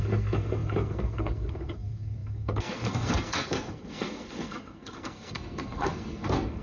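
A capsule-hotel bed's pull-down entrance blind rattling as it is slid by hand over a low hum. Then a run of clicks and knocks as a key is worked in a locker door's lock, with two sharp clunks near the end.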